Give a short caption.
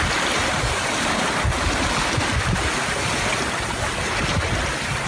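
Choppy open sea washing against a sailboat's hull, with a steady hiss of wind.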